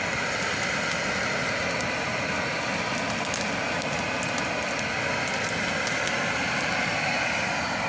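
Propane weed torch burning with a steady, even hiss of the flame, with a few faint crackles in the middle.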